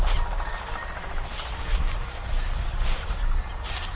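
Wind rumbling steadily on the microphone in an open field, with a few short rustles of lettuce leaves being handled.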